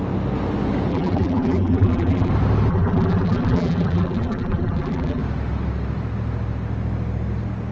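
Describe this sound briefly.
A road vehicle driving past.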